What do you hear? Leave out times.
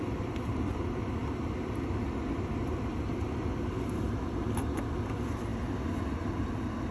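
Ford Maverick's heater blower running on full, a steady rush of air through the dash vents inside the cab.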